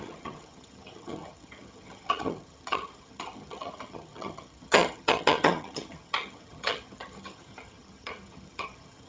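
Hand screwdriver working screws out of a copier's sheet-metal frame: scattered small metal clicks and ticks, with a quick run of several clicks about five seconds in.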